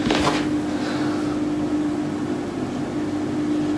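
A steady low mechanical hum, with a brief soft rustle about half a second in.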